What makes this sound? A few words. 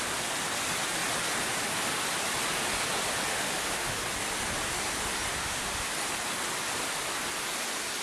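ocean surf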